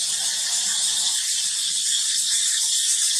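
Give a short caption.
Steady high-pitched insect chorus, such as cicadas, with faint crackling of dry leaves now and then.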